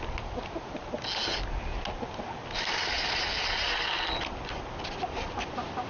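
Cordless drill driving small screws through a tarp's grommets into a wooden frame. There is a short whir about a second in, then a louder run lasting about a second and a half, with scattered clicks and taps from handling.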